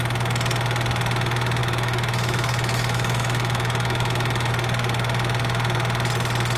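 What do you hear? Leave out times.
Steady low mechanical hum and whir of a film projector running, with an even hiss and no other sound. The 8mm footage itself is silent.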